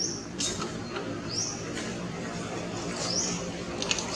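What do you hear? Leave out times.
A bird calling faintly.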